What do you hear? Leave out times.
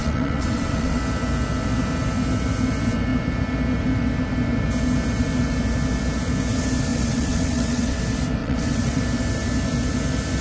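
Forced-air torpedo heater running with a steady drone and hum.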